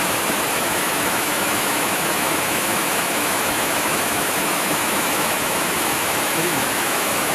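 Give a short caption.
Waterfall.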